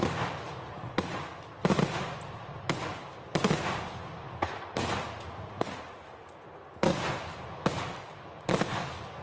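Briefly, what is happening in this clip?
Daytime fireworks.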